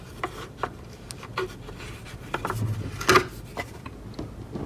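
Hand screwdriver undoing T25 Torx screws from engine-bay trim: light scraping and scattered ticks, with one sharp click about three seconds in.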